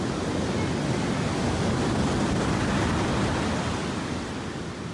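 Ocean surf on a black sand beach of fine pebbles: a wave washing in, swelling to its loudest about halfway through, then easing off.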